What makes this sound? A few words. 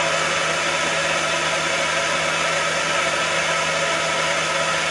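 milling machine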